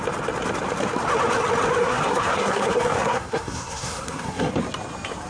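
Electric motor and gearbox of a scale RC crawler truck whining as it climbs brick steps, rising about a second in and dropping off after about three seconds, followed by a few light knocks.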